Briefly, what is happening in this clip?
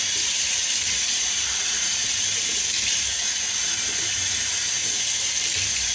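Bathroom tap running steadily into a sink while a face is washed, with a few brief ticks over the water.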